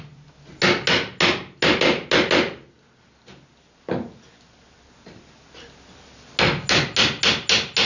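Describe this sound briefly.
A hammer knocking the wooden arm bow of a continuous-arm Windsor chair down over its spindle tops in a dry fit.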